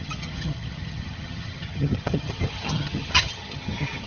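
A low steady hum that stops about halfway, then scattered knocks, clicks and steps as a person climbs out of a van onto wet pavement.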